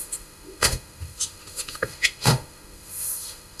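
Tarot cards being handled on a table: a few sharp taps and snaps of the deck and cards, the loudest about two and a half seconds in, and a short soft swish near the end as a card is laid out.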